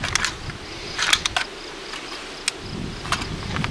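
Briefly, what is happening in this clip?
AR-15 firing UTM (Ultimate Training Munitions) marking cartridges: a string of sharp, light pops at uneven spacing.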